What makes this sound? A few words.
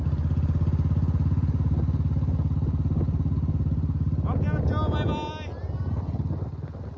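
motorcycle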